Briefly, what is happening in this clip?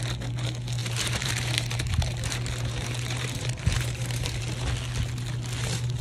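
Thin plastic shipping bag crinkling and rustling continuously as it is gripped and pulled open by hand, full of sharp irregular crackles.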